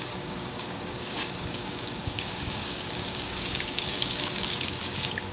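Garden hose spraying a stream of water that hisses and patters onto grass, with small crackling splashes. It grows louder in the second half and drops back shortly before the end.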